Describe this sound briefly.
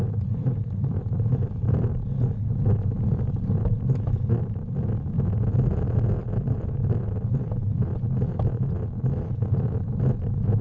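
Steady wind rumble buffeting the camera microphone over the hum of a road bike's tyres rolling on rough asphalt.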